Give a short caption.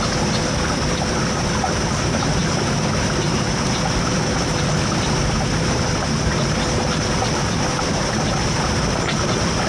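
Steady outdoor ambience of water trickling through a shallow grassy channel, with a constant high insect drone over it.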